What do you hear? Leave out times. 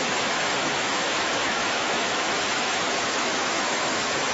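Steady loud rush of a moving ferry's wake churning white water behind the stern, mixed with wind buffeting the microphone on the open rear deck.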